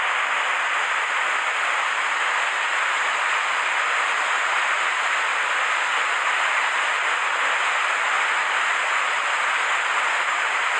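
Steady rush of a waterfall pouring down a rock face into a mountain stream, an even unbroken roar of falling water.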